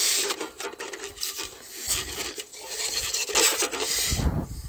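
Plastic and metal rubbing and scraping as a stuck stove part is worked out from inside a Jetboil cook cup, in irregular scrapes. A low thump near the end.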